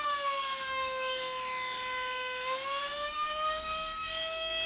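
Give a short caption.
Homemade Megablaster Jr. mini tornado siren sounding an attack signal through its four speaker horns while it rotates.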